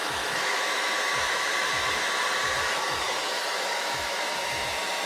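Revlon hand-held hair dryer with a diffuser attachment, running steadily to dry wet hair: an even rush of air with a faint motor whine.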